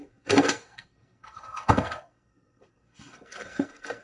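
Handling noise from a wood-cased 8-track player and its tape cartridge as the cartridge is pulled out and set down on a wooden bench: two solid clunks about a second apart, then softer scraping and knocks.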